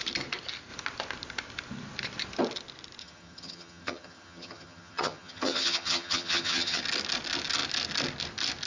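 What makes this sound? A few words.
screwdriver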